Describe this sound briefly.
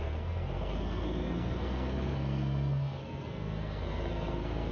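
Kenworth semi truck's diesel engine.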